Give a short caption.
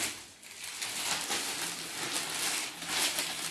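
Clear polythene garment bag rustling and crinkling as a top is handled and pulled about inside it, in several spells with brief pauses.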